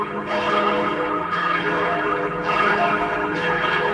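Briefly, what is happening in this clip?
Church bells pealing together, their strokes overlapping in a continuous ringing of many tones.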